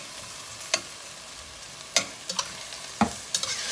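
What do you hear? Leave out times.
Metal slotted spatula scraping and clinking against a stainless steel pot while stirring diced chicken in sauce, over a steady low sizzle.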